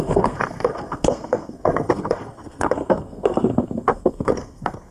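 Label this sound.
hammer on rock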